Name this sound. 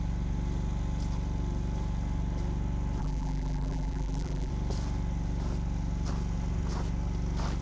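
engine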